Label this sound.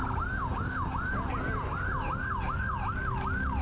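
siren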